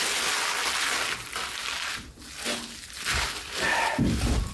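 Clear plastic wrap crinkling and rustling as it is pulled off a radio set. It is loudest in the first second and a half, with a soft low bump about four seconds in.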